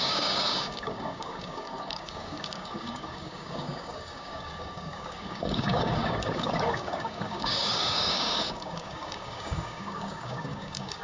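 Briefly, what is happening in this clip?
Scuba diver breathing through a regulator.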